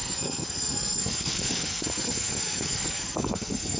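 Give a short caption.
Small electric quadcopter's motors and propellers whining steadily.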